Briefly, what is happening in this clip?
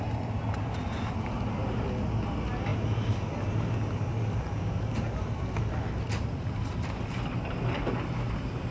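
Steady rumbling handling and rubbing noise on a handheld phone's microphone while walking through a store.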